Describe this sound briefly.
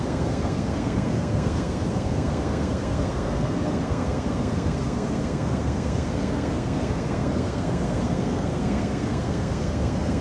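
Steady low rumbling noise of a metro station hall.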